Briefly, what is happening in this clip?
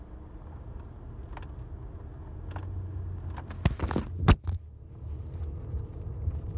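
Low steady wind rumble on the microphone.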